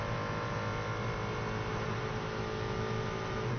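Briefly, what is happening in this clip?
LMP3 prototype's Nissan 5.0-litre V8 heard onboard at racing speed. It runs high and steady under full throttle.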